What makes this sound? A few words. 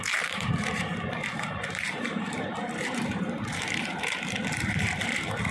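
plastic bag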